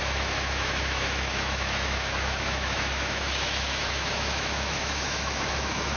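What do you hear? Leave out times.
Punni 4302 thresher running off a tractor's PTO while it threshes soybeans: a steady, loud mechanical din with a low throbbing rumble from the tractor engine and drive, and a dense hiss from the threshing drum and blower.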